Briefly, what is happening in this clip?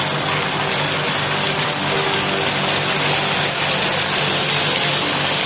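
Tomato sauce and oil sizzling in a frying pan, a steady hiss with faint pops that slowly grows louder.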